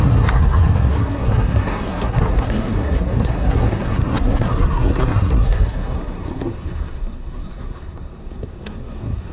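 Wind buffeting the microphone of a mountain biker's action camera during a fast trail descent, with sharp clicks and rattles from the bike over the rough ground. About five and a half seconds in it eases as the bike rolls out onto smoother ground and then a paved road.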